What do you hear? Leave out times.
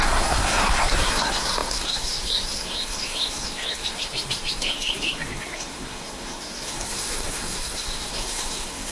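Outdoor ambience with birds chirping.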